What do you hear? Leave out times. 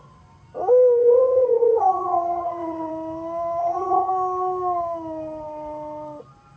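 Siberian husky howling in response to an ice cream truck's tune: three long howls, each sliding a little lower in pitch. The first starts at the opening and trails off.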